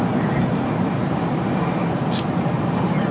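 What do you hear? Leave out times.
Steady road and engine noise heard inside a moving car's cabin.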